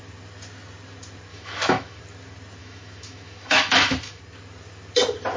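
Wooden chopping board being moved, with the metal knife and spoons on it knocking and clattering against it and the counter. There is one knock about two seconds in, two loud clatters close together about four seconds in, and a lighter rattle near the end, over a low steady hum.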